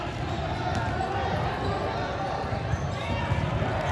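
Gym din of many voices chattering, with basketballs bouncing on a hardwood court in the background.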